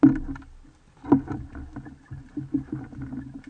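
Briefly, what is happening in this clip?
Underwater sounds of spearfishing.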